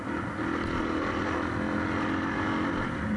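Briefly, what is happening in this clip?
Motorcycle engine running as it rides along a dirt track, its pitch rising and falling with the throttle.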